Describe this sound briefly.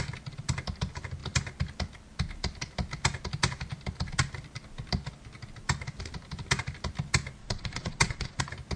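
Typing on a computer keyboard: runs of quick, irregular key clicks broken by short pauses.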